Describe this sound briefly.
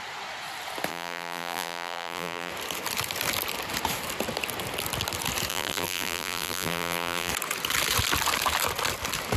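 Papery birch bark being peeled and torn off a birch trunk by hand: a run of dry crackling and ripping in quick pulls.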